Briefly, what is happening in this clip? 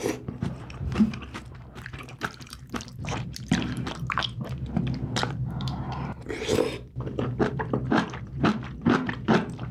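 Close-miked chewing of a person eating braised kimchi and pork belly with rice: dense, irregular crunching and mouth sounds.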